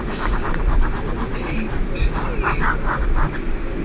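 Pen scratching on paper in quick, short sketching strokes, faint, in two runs: briefly about half a second in, then a longer run near the end.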